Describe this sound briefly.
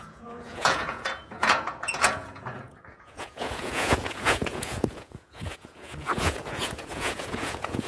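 Rustling and knocking of a phone taped to a shirt as the wearer moves about, with footsteps.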